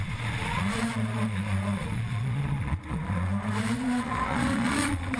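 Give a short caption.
Honda Civic rally car's engine driven hard from on board, revving up and dropping back again and again through gear changes over tyre and gravel noise.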